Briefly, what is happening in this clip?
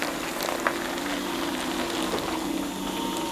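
Scania battery-electric truck working with a low, steady hum and a few light clicks.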